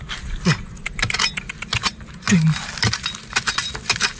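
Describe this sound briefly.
A steel pry bar jabbing and scraping into layered shale, with irregular sharp clinks and the rattle of loosened flat stone chips.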